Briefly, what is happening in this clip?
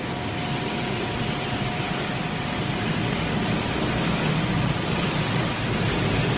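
Several go-karts running together around an indoor track, their engines making a steady drone.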